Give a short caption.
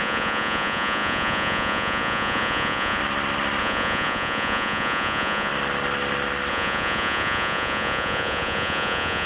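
Paramotor engine and propeller running steadily at an even pitch in flight, heard close up from the pilot's position.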